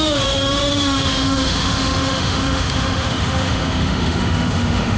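Twin 70 mm electric ducted fans of an FMS A-10 RC jet model whining under power during its takeoff roll. The pitch dips slightly about a third of a second in, and the whine slowly weakens as the model moves away.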